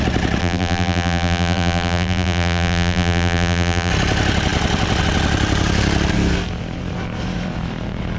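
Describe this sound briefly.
Shovels scraping and dumping fill into a trench.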